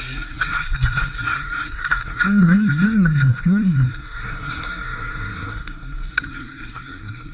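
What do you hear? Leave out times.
Muffled underwater sound of water moving around a submerged camera.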